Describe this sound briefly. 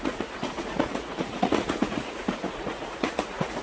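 Suburban electric train (elektrichka) in motion, heard from inside the carriage: a steady running noise with frequent rattling clicks.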